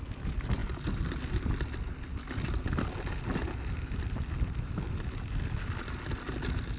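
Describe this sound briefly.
Wind buffeting the microphone with a steady low rumble, broken by scattered sharp clicks and knocks.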